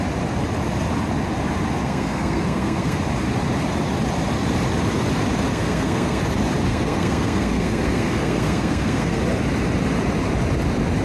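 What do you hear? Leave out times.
Steady rushing of whitewater pouring down a concrete rapids channel, mixed with wind buffeting the microphone.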